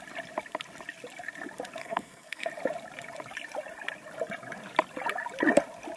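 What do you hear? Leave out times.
Water sloshing and gurgling around a camera held underwater by a snorkeller.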